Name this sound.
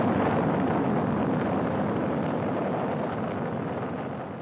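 rocket engine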